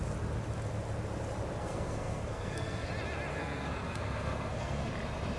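D1 diesel multiple unit approaching, its diesel engine giving a steady low rumble. About two and a half seconds in, a faint wavering high whine joins it.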